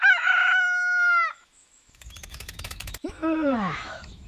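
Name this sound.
rooster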